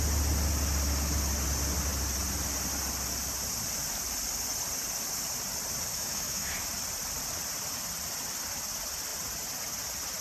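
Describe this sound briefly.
Steady high-pitched chorus of insects.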